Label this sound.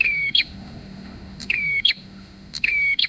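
tailorbird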